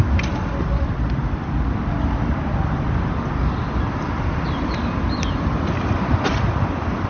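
Steady low rumble of outdoor background noise, such as distant traffic, with a few faint chirps about four to five seconds in.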